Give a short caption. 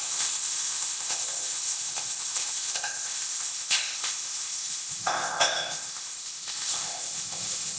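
Cooked rice frying in hot oil with garlic in a metal pan, a steady sizzle, while a spatula stirs and scrapes it around the pan in repeated scrapes and knocks.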